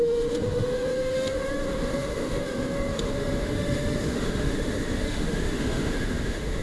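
Electric go-kart's motor whining at speed, the whine rising slowly in pitch over a steady rumbling noise. Near the end the whine drops out briefly with a short high squeal, then comes back lower.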